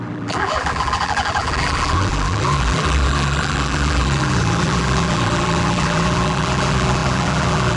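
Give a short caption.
Daihatsu Hijet mini truck's engine revving up and down repeatedly as the truck, stuck in mud, tries to drive out under its own power.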